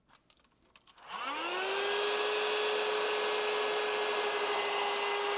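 A few light clicks, then an electric heat gun switched on about a second in: its fan motor whine rises in pitch and settles into a steady blowing hiss, beginning to wind down right at the end. The hot air is shrinking a solder sleeve until its solder ring melts.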